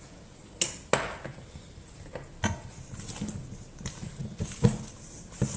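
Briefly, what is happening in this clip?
Plastic spatula knocking and scraping against a stainless-steel mixing bowl as thick batter is folded.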